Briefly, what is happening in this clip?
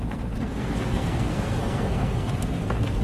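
Rain falling on a car's roof and windows over the steady low rumble of the car driving on a wet road.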